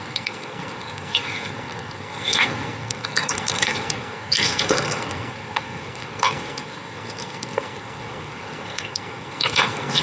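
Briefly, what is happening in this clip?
Paper scissors snipping through a sheet of printed paper in short, irregular cuts with pauses between, as small collage pieces are cut out.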